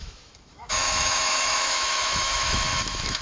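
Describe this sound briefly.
A chainsaw running in two loud bursts.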